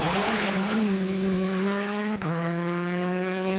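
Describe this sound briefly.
Several rally cars in turn driving flat out on loose gravel, each engine revving up and dropping back at gear changes, over a hiss of tyres and thrown gravel. The sound is loud and switches abruptly from one car to the next a few times.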